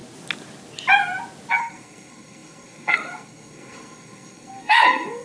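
Small dog giving three short whining yips, each falling in pitch, then one loud bark near the end, begging for its toy.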